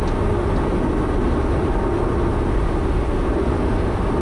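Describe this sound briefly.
Steady road noise of a car cruising at highway speed, heard from inside the cabin: a constant low rumble of tyres and drivetrain.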